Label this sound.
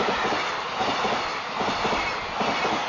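freight train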